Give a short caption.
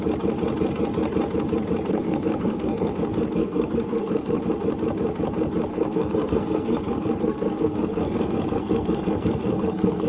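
Domestic Bernina sewing machine stitching steadily at speed, a continuous rapid needle rhythm as it free-motion quilts along the edge of a ruler.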